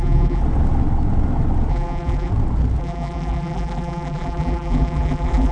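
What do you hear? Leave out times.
Cabin noise of a single-engine piston light aircraft: a steady engine and propeller drone over a strong low hum.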